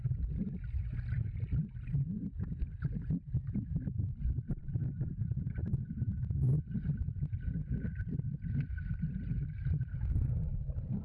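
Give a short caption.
A waterproof camera recording underwater in a swimming pool: a dull, steady low rumble of water against the housing, with scattered knocks and clicks and a faint steady whine.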